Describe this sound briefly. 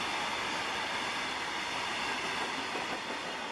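A long freight train of hopper wagons rolling past at speed: a steady rush and clatter of steel wheels on rail.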